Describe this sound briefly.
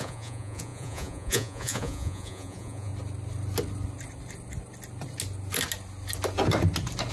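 Plastic wiring connector of a NOx sensor clicking and rattling as it is handled and worked free of its clip.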